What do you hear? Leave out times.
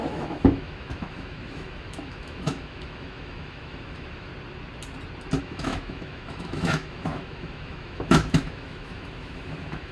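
A cardboard box being handled and its taped seam slit open with a small blade: scattered scrapes, taps and knocks against the cardboard.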